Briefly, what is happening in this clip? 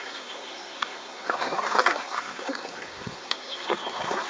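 Paddle strokes in river water.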